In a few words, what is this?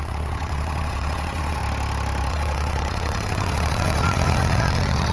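tractor engine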